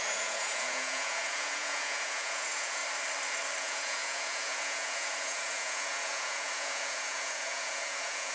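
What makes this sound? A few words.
miter saw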